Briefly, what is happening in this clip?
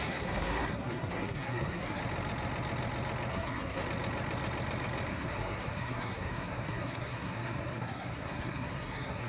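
The diesel engine of a Bandit Beast 3680 horizontal grinder, running loud and steady.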